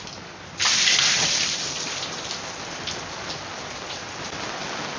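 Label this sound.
rain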